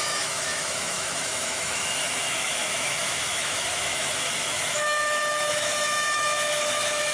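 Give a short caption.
Philicam four-spindle CNC router running.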